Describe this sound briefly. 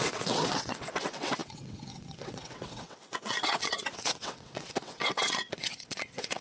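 Camping gear being handled and put together: tent fabric rustling and scraping, with many sharp clicks and knocks of frame parts, in uneven bursts.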